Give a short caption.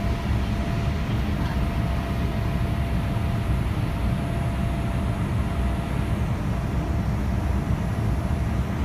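Steady jet engine and airflow rumble heard inside the cabin of a Boeing 787-8 in flight, from a seat beside the wing.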